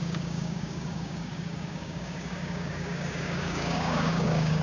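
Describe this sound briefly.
Road traffic.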